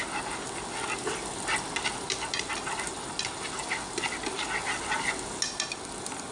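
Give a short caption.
Minced garlic frying in hot oil in a pan: a steady sizzle with scattered sharp crackles and taps as wooden chopsticks stir it. The garlic is being fried until golden.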